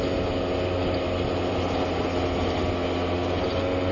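Scooter engine running steadily at cruising speed, an even drone with steady low tones over the rush of road and wind noise.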